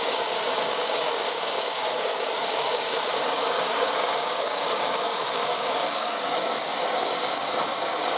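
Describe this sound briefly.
Garden hose spraying water into a pond: a steady hiss with no breaks.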